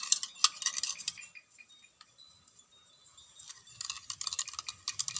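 Metal spoon stirring a milky mixture in a clear measuring cup, clinking quickly against its sides; the stirring stops for about two seconds midway, then starts again.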